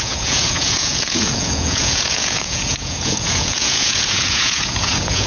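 Dry grass and leaves rustling and crunching in irregular bursts as someone pushes through vegetation on foot.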